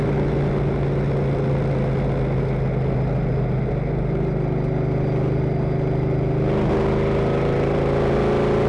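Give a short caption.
Loud race car engine heard from inside the car at sustained high revs around an oval, its pitch sagging and climbing gently a few times through the turns, over wind and road noise.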